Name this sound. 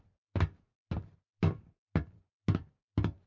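footsteps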